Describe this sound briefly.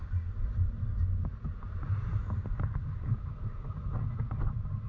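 Open-sided tour bus on the move, heard from inside among the passengers: a steady low engine and road rumble with wind buffeting the microphone and scattered rattles and knocks.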